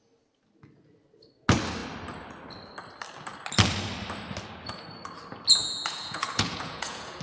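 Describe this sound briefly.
Table tennis rallies: the plastic ball clicks in quick succession off the table and the rubber-faced paddles, echoing in a large hall. The sound cuts off abruptly to silence several times between points.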